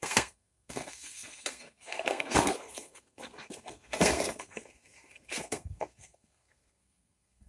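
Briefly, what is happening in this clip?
Handling noise from a cardboard model-kit box being picked up and moved about on a bedspread: irregular rustling bursts.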